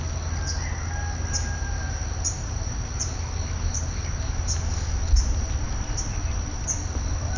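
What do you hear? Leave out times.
Natural background sound of insects and a bird.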